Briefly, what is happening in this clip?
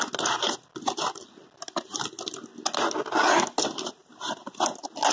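Packing tape being cut and torn off a cardboard shipping box by hand, in irregular bursts with short pauses between.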